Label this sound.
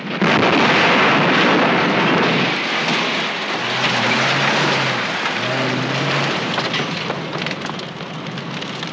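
engine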